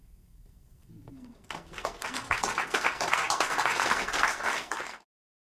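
Audience applause that starts about two seconds in, then cuts off suddenly to silence near the end.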